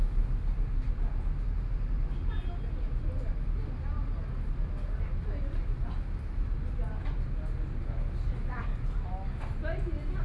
Taipei - Traffic noise
Traffic noise, Sony PCM D50 + Soundman OKM II
Daan District, Taipei City, Taiwan